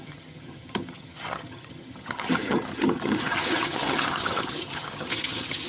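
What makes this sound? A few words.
rustling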